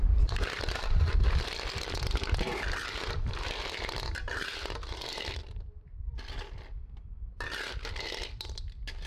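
Snail shells clattering and scraping against one another and a metal wok as they are handled. A dense rattle for about six seconds, then scattered clicks.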